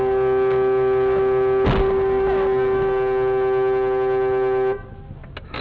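Car horn held down in one steady blast for about five seconds, warning a car that is reversing toward it, with a thump about one and a half seconds in.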